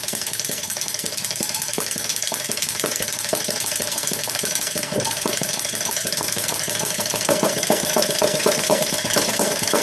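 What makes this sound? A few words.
model engine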